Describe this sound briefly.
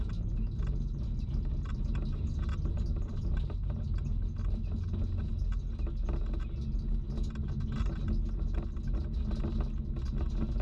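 Cabin noise of a Subaru Impreza WRX STI driving on a dirt track: a steady low rumble of the turbocharged flat-four engine and tyres, with frequent small clicks and rattles.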